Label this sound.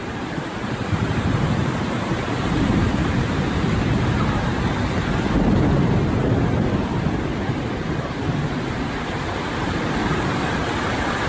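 rainstorm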